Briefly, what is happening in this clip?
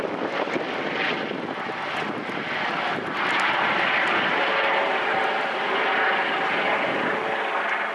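Eurocopter EC135 medical helicopter's turbines, main rotor and fenestron tail rotor in flight as it climbs overhead after takeoff, a steady rush of rotor noise with a faint whine.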